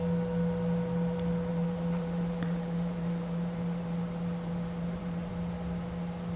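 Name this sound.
singing bowl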